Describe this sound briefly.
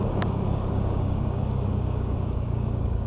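Honda Vario 125 scooter's small single-cylinder engine running steadily while riding.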